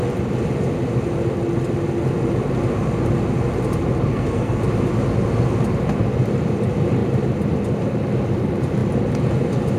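Tractor-trailer's diesel engine and road noise heard inside the truck cab, a steady low drone at cruising speed on the highway.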